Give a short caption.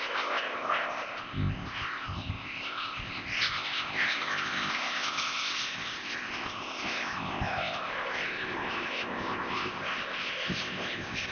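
Wren 160K Pro model jet turbine of a CARF Classic Lightning RC jet in flight. The jet noise swells and fades as it flies past, with a sweeping, phasing hiss on each pass.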